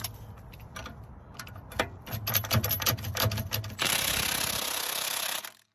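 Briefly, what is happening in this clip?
Impact wrench hammering on a rusted front axle nut in two bursts, with socket and tool clicks before them. It does not break the nut free: it only comes slightly loose.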